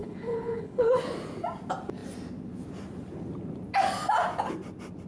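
A woman laughing, breaking out into a loud burst of laughter about three and a half seconds in, with short breathy chuckles and vocal sounds before it.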